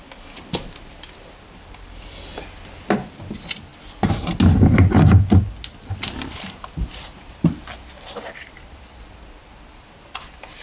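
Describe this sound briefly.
Handling noise of a window-lifter motor's hard plastic housing against the door: scattered clicks, scrapes and light knocks.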